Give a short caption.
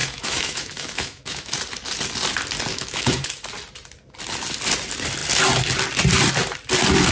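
Clear plastic packaging crinkling as a wrapped muslin swaddle blanket is handled.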